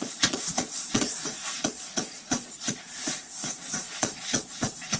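Batter being stirred by hand in a metal mixing bowl: a regular scraping and rubbing of the utensil against the bowl, about three strokes a second.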